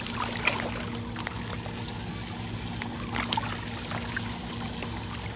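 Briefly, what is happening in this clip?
Lake water lapping and trickling at the shore, with small splashes scattered through it.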